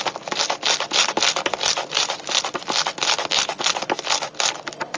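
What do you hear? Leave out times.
Hands squeezing and stretching slime, giving rapid, dense clicking and crackling.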